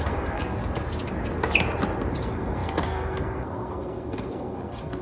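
Tennis ball struck by rackets during a rally: a few sharp pops, the loudest a little under two seconds in with a brief ringing ping, over steady low background noise.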